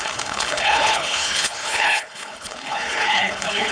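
Several people shouting and calling out across a football pitch, the high-pitched calls of players and spectators overlapping. The sound drops out briefly about two seconds in.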